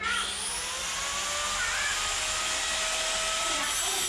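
A motor-driven machine switches on abruptly about a quarter second in and runs steadily with a loud rushing hiss and a faint whine that rises slightly as it spins up.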